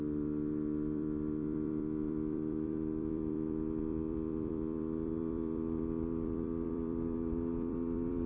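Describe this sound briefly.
Small motorcycle's engine running at road speed under the rider, its note climbing slowly as it gains speed.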